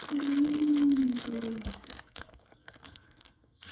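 Thin plastic packet crinkling and rustling as it is worked open, loudest in the first two seconds, with a held hum over it that falls slightly in pitch. After that only faint, scattered clicks and rustles.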